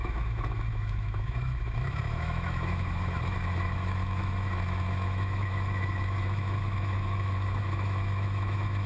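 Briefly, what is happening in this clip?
Quad bike engine, heard from the TGB Target 325 carrying the camera, running on a gravel track with its revs rising and dropping several times.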